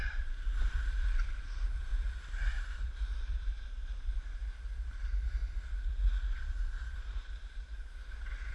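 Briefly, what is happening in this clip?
Wind buffeting the microphone of a camera carried by a skier moving downhill, over the hiss and scrape of skis on snow.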